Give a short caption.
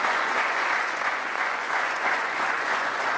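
An audience applauding.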